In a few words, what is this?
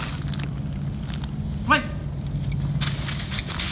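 footsteps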